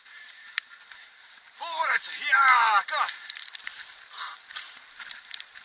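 Bicycle rolling fast over a dirt forest track, with steady tyre hiss and scattered small clicks and rattles. About one and a half seconds in come a few short wordless voice calls with falling pitch, the loudest sounds here.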